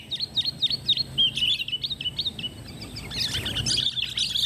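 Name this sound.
bulbul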